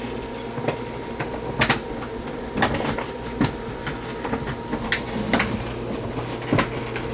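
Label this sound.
cat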